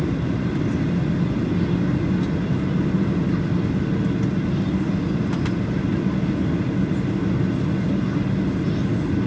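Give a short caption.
Steady cabin noise of a Boeing 737-800 in descent: a low, even rumble of its CFM56 engines and the airflow over the fuselage, heard from a window seat over the wing.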